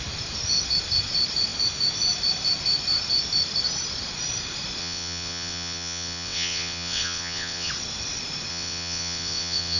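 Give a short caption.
Insects calling.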